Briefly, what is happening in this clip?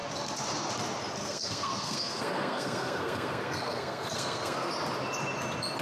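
Racquetball rally: the rubber ball smacking off racquets and court walls in sharp cracks.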